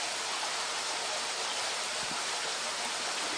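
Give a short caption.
Steady rain falling, a continuous hiss with many individual drops pattering.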